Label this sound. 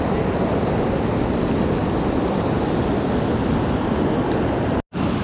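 waterfall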